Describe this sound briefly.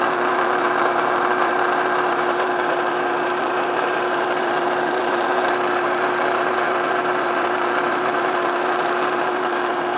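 Benchtop drill press running steadily with a steady motor whine while a 9/64 in. bit drills holes into a plastic CNC spindle housing, holes to be tapped for 8-32 screws that will hold the Z-axis bearings.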